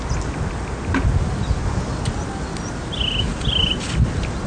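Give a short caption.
Small songbirds chirping.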